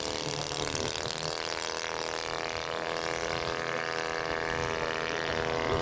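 Two-cylinder four-stroke petrol engine (Valach VM 120 B2-4T) of a giant-scale RC Zlin XII model airplane running in flight, a steady propeller drone that fades a little about three and a half seconds in and then grows louder again as the plane comes back round.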